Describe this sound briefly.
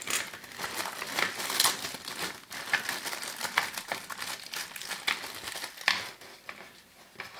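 Plastic packaging crinkling and crackling as a poly mailer bag and clear plastic bags are handled and pulled open, with many sharp crackles.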